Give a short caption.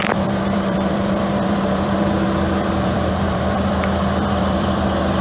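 2012 Kobelco SK210-9 excavator's four-cylinder Hino diesel engine running steadily while the hydraulics raise the boom, curl the bucket and swing the house.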